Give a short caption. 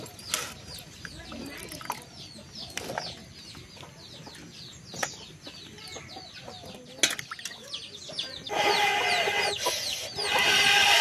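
Hands splashing in a steel bowl of water as chopped papaya is rinsed, with hens clucking and small birds chirping.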